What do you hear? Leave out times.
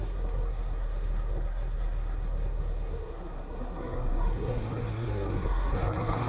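Turbocharged Mazda MX-5 Mk1 engine with a Garrett TD04 turbo, recorded from inside the engine bay: idling steadily.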